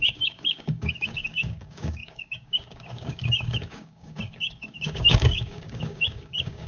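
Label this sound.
chicks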